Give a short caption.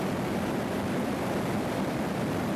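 M240G 7.62 mm machine gun firing long bursts from the open ramp of an MV-22B Osprey, with a few brief pauses between bursts, over the aircraft's engine and rotor noise.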